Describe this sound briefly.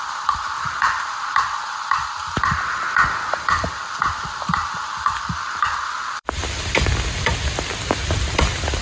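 Blade chopping a point onto a wooden stake.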